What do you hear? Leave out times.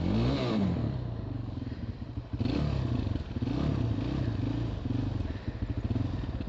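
Suzuki ATV engine running while ridden.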